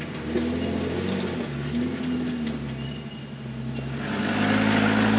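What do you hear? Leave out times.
A four-wheel drive's engine revving up and down as the vehicle crawls over rocks.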